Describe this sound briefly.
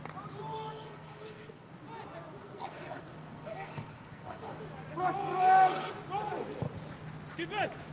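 Football pitch ambience: players' voices shouting on the field over a steady low hum.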